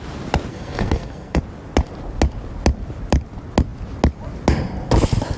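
A steady run of sharp knocks, about two a second.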